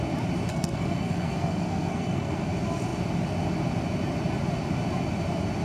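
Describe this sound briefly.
Steady jet engine and airflow roar heard inside the cabin of a Boeing 737 on approach, with a few faint steady tones in the noise.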